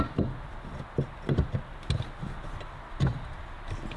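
Harley-Davidson WLA gearbox parts clicking and knocking against one another and the casing as the kickstart quadrant and shafts are wiggled and turned into line. The knocks are sharp and irregular, about seven of them, the loudest about three seconds in.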